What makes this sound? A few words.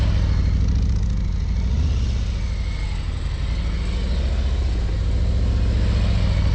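motorcycle engine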